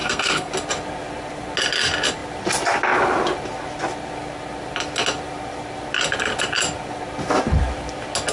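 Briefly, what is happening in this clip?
Small metal T-nuts and bolts clinking and scraping as they are handled and pushed into the mill table's T-slots, in several short clusters of clinks.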